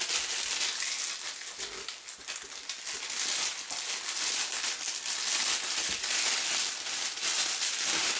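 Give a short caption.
Thin clear plastic bag crinkling and rustling in the hands as a new plastic gear is unwrapped from it.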